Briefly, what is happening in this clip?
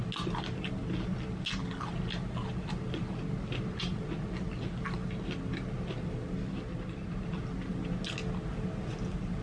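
Close-miked eating of crispy fried chicken wings: biting and chewing with scattered short, crisp crunches and wet mouth sounds, over a faint steady low hum.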